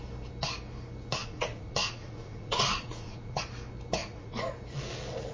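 An 11-month-old baby spitting and sputtering through his lips, about a dozen short, separate puffs.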